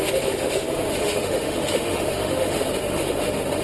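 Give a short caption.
International tractor's engine running steadily under load, driving a PTO rotary tiller that churns through soil. Occasional faint cracks come from woody debris in the tines.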